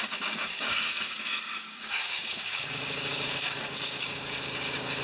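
Compressed air hissing from a blow gun in uneven bursts as it blows fluff out of a mower engine's air-filter housing. About three seconds in, a steady machine hum with a fixed pitch starts underneath the hiss.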